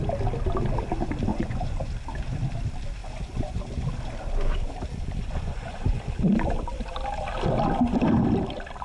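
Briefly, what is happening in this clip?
Water sloshing and gurgling heard underwater, with several louder rushing surges and a run of short bubbly bursts in between.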